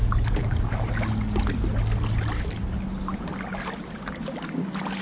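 Kayak paddling: water splashing and dripping off the paddle blade and lapping at the hull, with a few faint drip ticks over a steady low hum.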